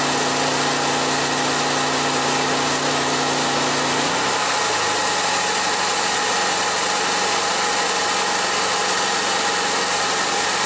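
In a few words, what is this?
generator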